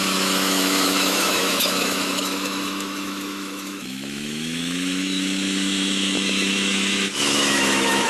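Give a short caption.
Mahindra 275 DI tractor's three-cylinder diesel engine working under load as it pulls a disc harrow, revving up and holding steady, with its pitch falling and rising again several times and the sound jumping abruptly at the cuts.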